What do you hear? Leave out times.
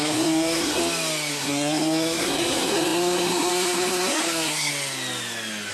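Kawasaki TH34 34cc two-stroke brush cutter engine revved on the throttle trigger: several quick short blips.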